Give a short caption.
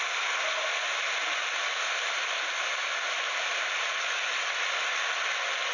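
Large audience applauding, a dense, even clapping that goes on without a break.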